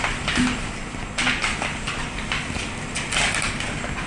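Soft rustles and short clicks of paper and plastic craft tools being handled at a table, with a cluster of sharper ticks about three and a half seconds in.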